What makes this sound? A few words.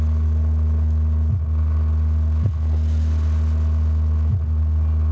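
subwoofer speaker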